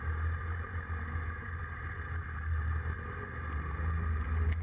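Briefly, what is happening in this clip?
Steady low rumble of a moving vehicle, heard from a camera mounted on it, swelling and easing slightly in loudness as it goes.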